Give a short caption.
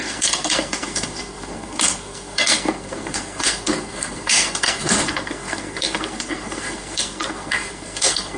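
Hand screwdriver tightening self-tapping screws into the wooden brace of an Ikea Nordmyra chair frame: irregular small clicks and knocks of the tool and wood.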